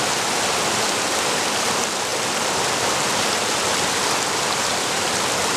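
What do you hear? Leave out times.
Water pouring steadily over a low weir and churning into the pool below it, a continuous rushing sound.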